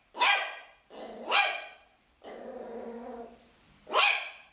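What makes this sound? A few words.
puppy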